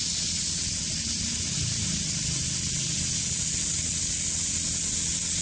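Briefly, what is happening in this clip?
Compressed air hissing steadily from a brass-tipped air blow gun aimed at the painted emblem of a motorcycle engine cover, blowing the untidy paint and dried soap mask off the raised Yamaha lettering.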